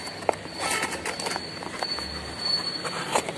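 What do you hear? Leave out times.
Cardboard packaging rustling and scraping as a boxed 3-inch full-range speaker is handled and lifted out by hand, with scattered light taps and clicks.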